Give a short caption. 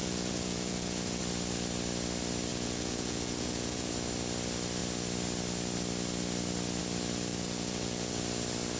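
Steady electrical hum with a stack of buzzing overtones over constant hiss, unchanging throughout.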